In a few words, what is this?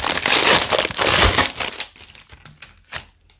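plastic bag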